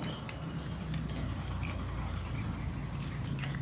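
Steady, high-pitched insect chorus in tropical forest, the constant buzzing of crickets or similar insects.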